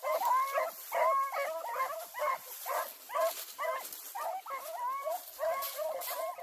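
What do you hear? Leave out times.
A pack of beagles yipping and baying in fast, overlapping calls, working quarry holed up in thick cover.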